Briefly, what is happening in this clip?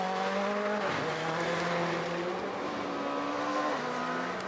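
Rally cars at full throttle on a gravel stage, engines revving up hard and dropping back at each gear change as several cars pass in turn.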